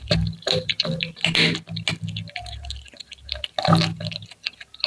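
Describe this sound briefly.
Cat chewing fried fish close to the microphone.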